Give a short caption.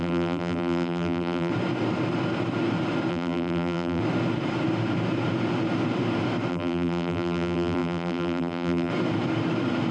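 Steady cabin noise inside a Boeing 777-300ER descending, heard at a window seat: the even rush of airflow and the hum of its GE90 engines, with a strong low drone and a few faint steady tones above it.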